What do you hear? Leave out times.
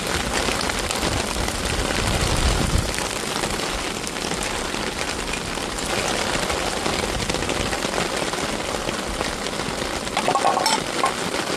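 Steady rain falling on ground, leaves and rocks.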